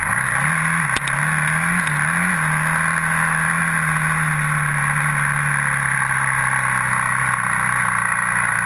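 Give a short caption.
Dirt bike engine running on a trail ride under steady throttle.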